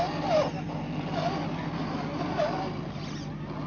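Whine of a radio-controlled scale crawler's electric motor, rising and falling in pitch in short bursts of throttle, over a steady low hum.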